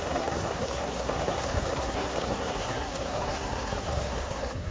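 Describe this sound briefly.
Frogs and red cabbage boiling in a wok over a wood fire.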